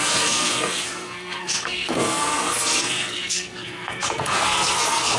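Two cordless screwdrivers whirring in short spurts as they back out the screws holding the stand brackets to the TV's sheet-metal back, with a few sharp clicks from the bits and screws.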